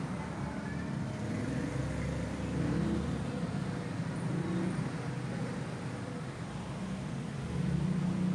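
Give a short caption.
Steady low rumble of road traffic, with vehicle engines swelling and fading.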